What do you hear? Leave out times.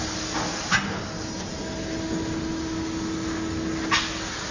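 High-pressure polyurea spray gun atomising coating in a steady, continuous hiss.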